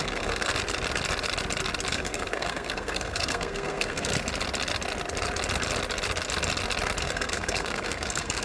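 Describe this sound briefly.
Gauge 1 garden-railway wagon rolling along the track, heard from a camera riding on the train: a steady rumble with a dense, fast rattle of wheels and rail joints.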